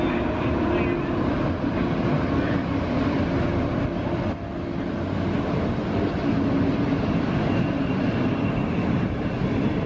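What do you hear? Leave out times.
Electric-locomotive-hauled PKP Intercity passenger train running past at speed.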